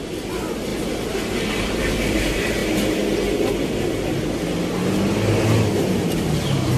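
Highway traffic: a steady rush of passing vehicles that grows louder, with a heavy vehicle's engine drone coming up near the end.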